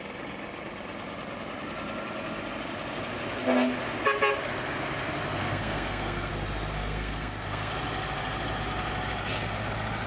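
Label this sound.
truck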